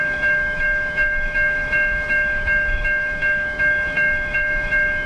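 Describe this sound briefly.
V/Line VLocity diesel multiple units running past a level crossing while the crossing bells ring in a steady repeating pattern.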